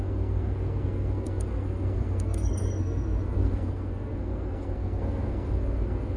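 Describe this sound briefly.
Steady cabin noise inside a Daihatsu Gran Max van at highway speed: engine drone with tyre and road rumble.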